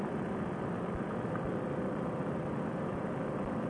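Paratrike's paramotor engine and propeller running steadily in cruising flight, a dull, muffled drone with no change in pitch.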